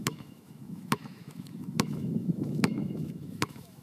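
Basketball dribbled on an outdoor asphalt court: five sharp, evenly spaced bounces, a little more than one a second.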